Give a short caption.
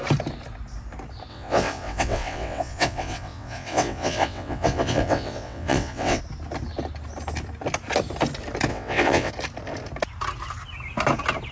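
A receptacle, its screws and a plastic cover being handled and fitted into an outdoor electrical box, with a screwdriver at work.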